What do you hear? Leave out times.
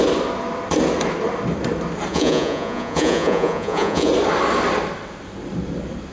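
ZY-510B automatic rule bending machine working a steel rule blade.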